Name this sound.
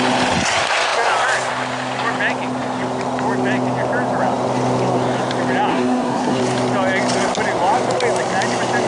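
skis on snow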